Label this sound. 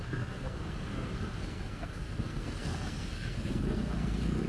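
traffic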